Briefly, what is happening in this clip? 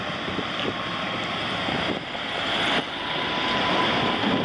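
Valtra tractors' diesel engines running as they drive along a gravel road toward the microphone: a steady engine drone.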